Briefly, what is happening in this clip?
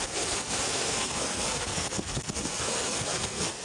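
Waterfall on a rocky hill stream: a steady hiss and rush of falling and tumbling water.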